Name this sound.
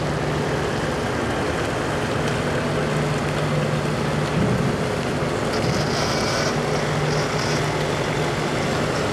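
engine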